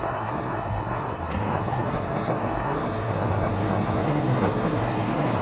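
Southern Class 377 Electrostar electric multiple unit running in along the platform, a steady rumble of wheels on rail that slowly grows louder as the carriages pass close by. Faint whining tones join in near the end.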